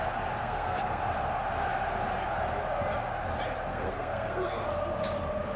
Bergeborbeck, Essen, Deutschland - essen, rwe stadion, soccer cup match
At the RWE soccer station during a soccer cup match. The sound of fireworks, fans chanting, the voice of the stadium speaker and the voice of the security guards, police and their dogs.
Am RWE Stadion während eines Pokal Spiels. Der Klang von Feuerwerkkörpern, Fangesänge, die Stimme des Stadionsprechers, Ordnern und Polizei mit ihren Hunden.
Projekt - Stadtklang//: Hörorte - topographic field recordings and social ambiences
Essen, Germany, 8 April 2014